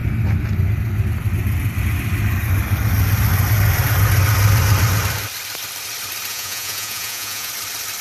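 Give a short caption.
A 2009 Corvette Z06's LS7 7.0-litre V8 idling, heard close up in the open engine bay.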